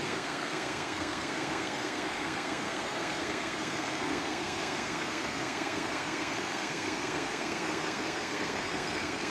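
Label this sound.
waterfall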